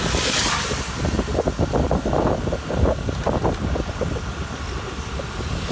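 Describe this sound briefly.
Wind buffeting the microphone on a moving Honda Activa scooter: a heavy, fluttering rumble over the scooter's running engine and tyre noise, with a few brief sharper rushes.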